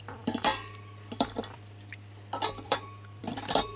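Plastic spray bottles being set down one after another into a wire metal basket: about six sharp knocks and clinks, the loudest about half a second in and just before the end.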